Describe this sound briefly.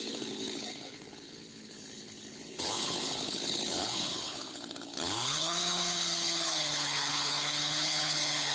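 Two-stroke petrol chainsaw running at full throttle through a tree trunk, its pitch dipping and recovering as the chain loads in the wood.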